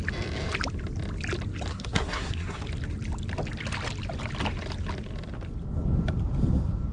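A hooked fish thrashing and splashing at the surface beside a kayak for about six seconds, over a constant low rumble that swells briefly near the end.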